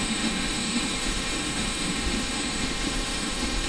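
Pressurised white-gas backpacking stove burning at full flame, a steady rushing noise that sounds like a train; the priming burn-off is done and the flame is running blue. The sound cuts off suddenly near the end.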